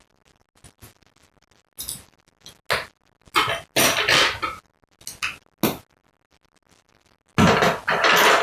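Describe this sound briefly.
Plastic K'nex rods and connectors clicking and rattling as they are handled, picked from a loose pile and snapped together. The sound comes in four short groups with silence between.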